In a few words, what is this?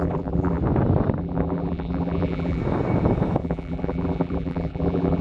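jet engine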